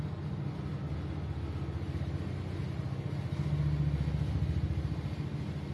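A motor vehicle engine running, a steady low throb that swells a little about three seconds in.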